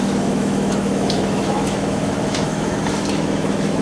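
A steady low mechanical hum, like a kitchen appliance running, with a few faint clicks over it.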